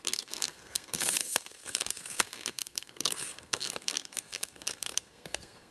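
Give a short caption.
Handling noise.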